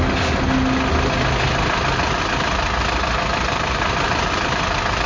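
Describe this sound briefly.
Otokar midibus's diesel engine running steadily as the bus pulls up to the stop and idles.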